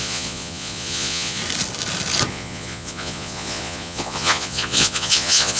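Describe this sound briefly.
Blue painter's tape being peeled off a sticker on a freshly painted steel mower deck and crumpled, giving faint tearing and crinkling.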